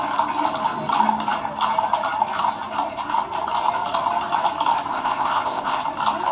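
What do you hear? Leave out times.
Horses' hooves clip-clopping on a paved street, many irregular clicks from several horses walking, with a thin, tinny sound.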